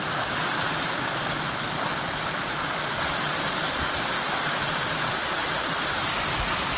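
Small rocky creek running over stones with a steady rush of water, cutting off abruptly near the end.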